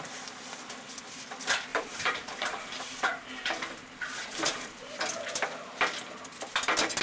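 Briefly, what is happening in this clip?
A chimney inspection camera scraping and knocking against the flue walls as it is lowered, giving irregular clicks and rubbing over a constant hiss and hum.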